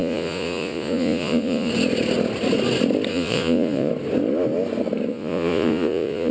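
GasGas enduro motorcycle engine revving up and down as the rider works the throttle to pick through a section of large rocks.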